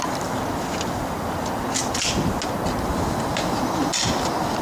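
Airsoft pistol firing: about five sharp, short snaps spaced unevenly, the loudest just after four seconds in.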